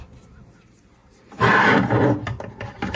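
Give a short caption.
Small hard-plastic toy figures and clip-on plastic sunglasses handled close to the microphone: clicks, taps and rubbing in several short bursts.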